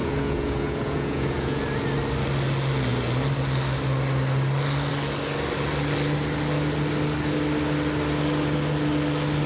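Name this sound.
tractor engine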